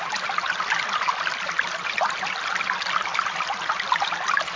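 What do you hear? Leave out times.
Steady trickling of running water, like a small stream, going on evenly without change.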